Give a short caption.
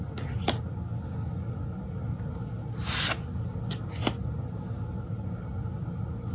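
Tarot cards slid one at a time off the front of a hand-held deck.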